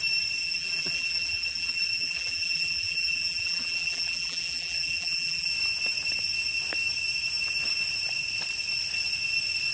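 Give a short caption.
Steady, unbroken high-pitched insect drone, such as crickets or cicadas, with occasional soft clicks and rustles in dry leaf litter.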